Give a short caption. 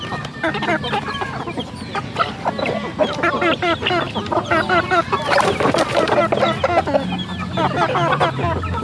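A flock of chickens clucking continuously as they crowd around a basket and eat.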